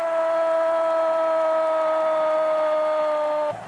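A man's voice holding one long, steady shouted note, a drawn-out goal cry, which sags slightly in pitch and stops shortly before the end.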